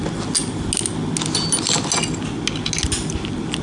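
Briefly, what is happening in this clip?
Light metal clinks and clacks of a steel padlock.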